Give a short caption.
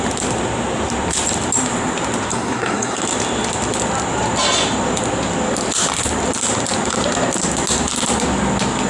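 A Dairy Milk chocolate bar being snapped into pieces that drop into a steel bowl, with its foil and wrapper crinkling.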